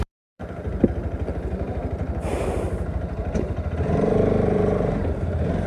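Motorcycle engine running with steady, even firing pulses. It grows louder about four seconds in, then settles. The sound cuts out completely for a moment near the start.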